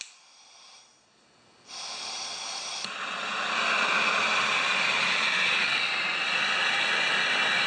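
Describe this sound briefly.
Handheld gas torch on a small cylinder: a few sharp clicks.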